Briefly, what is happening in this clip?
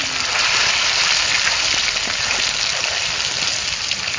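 Whole fish deep-frying in bubbling hot oil in an iron karahi, a steady high sizzle, with a metal spatula stirring and turning them in the pan.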